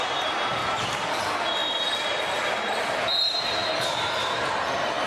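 Busy gym ambience in a large hall: constant chatter of players and spectators, with volleyballs bouncing on the hardwood floor. A couple of brief high squeaks come through.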